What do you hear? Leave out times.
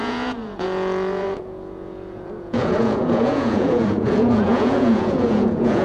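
Racing motorcycle engines.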